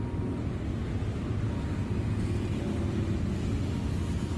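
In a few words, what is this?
train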